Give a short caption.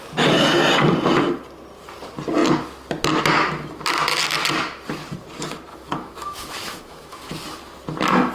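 Handling noises on a wooden workbench: plastic bench stops and a clamp are set into the bench and a pine board is slid and pushed against them. Irregular knocks mixed with a few longer rubbing scrapes.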